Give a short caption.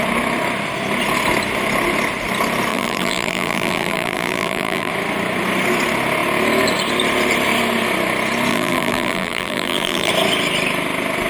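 Go-kart engine running hard, its pitch rising and falling with the throttle through the corners, with tyres squealing on the track surface several times.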